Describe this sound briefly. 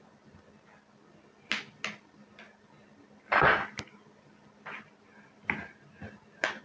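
Eggs being cracked and broken open over a plastic mixing bowl: a series of sharp taps and cracks.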